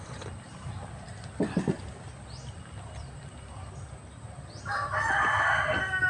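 A rooster crowing once near the end, one long pitched call of about a second and a half. A few short soft knocks come about a second in.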